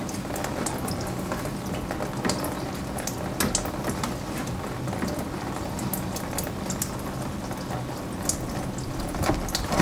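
Engine coolant dripping and trickling from the radiator drain into a plastic tub as the drain cock is being opened: scattered small ticks over a steady hiss.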